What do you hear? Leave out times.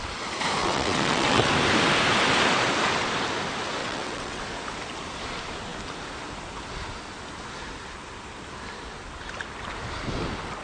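Small surf waves washing and breaking around the wader, with wind buffeting the microphone.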